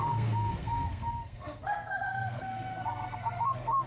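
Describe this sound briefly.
Zebra doves (perkutut) calling back and forth in bursts of quick staccato cooing, some bursts overlapping.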